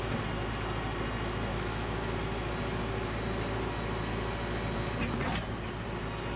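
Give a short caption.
Diesel farm tractor engine running steadily under load while pulling a rear blade to cut a ditch.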